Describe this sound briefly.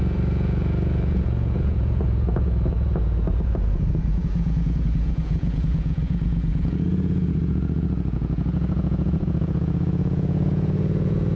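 Triumph Speed Twin 1200's parallel-twin engine running under way, heard from the rider's seat.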